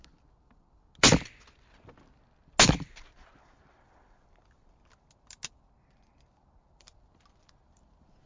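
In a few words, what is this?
shotgun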